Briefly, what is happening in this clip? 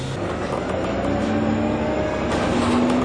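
Orion VII Next Generation hybrid-electric city bus pulling away.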